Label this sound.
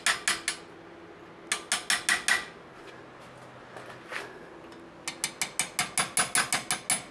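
hammer and chisel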